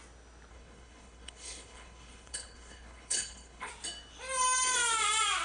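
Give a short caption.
A toddler's fork clicking and tapping against a plate in two runs of sharp taps.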